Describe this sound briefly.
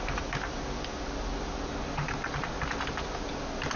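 Computer keyboard typing in four short bursts of keystrokes with pauses between them.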